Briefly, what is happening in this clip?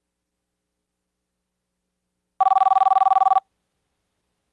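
Telephone ringing.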